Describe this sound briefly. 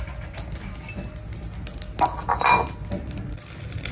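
Kitchen handling sounds with water.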